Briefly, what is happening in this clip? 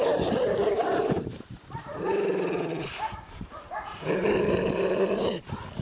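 Dogs growling in play while tugging on a stick.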